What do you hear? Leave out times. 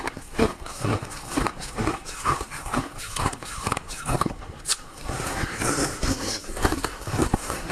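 Close-up crunching and chewing of frozen milk ice: dense, sharp crackles as bites break off pieces and the teeth grind them.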